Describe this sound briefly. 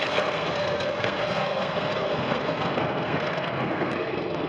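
Twin-engine F-15 fighter jets taking off and climbing away, their engines making a loud, steady jet noise with a held drone under the rush.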